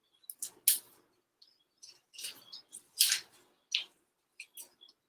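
Dry onion skin crackling and rustling as an onion is peeled by hand, in short irregular scratchy bursts, the loudest a little past three seconds in.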